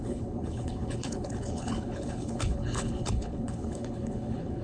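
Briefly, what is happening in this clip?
Trading cards being handled one at a time from a stack held in the hand: scattered soft clicks and slides of card stock, a few of them sharper, over a steady low hum.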